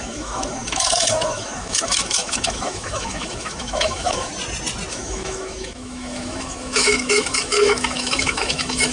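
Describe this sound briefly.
Scattered metallic clinks and clicks of hand tools and motorcycle engine parts being handled.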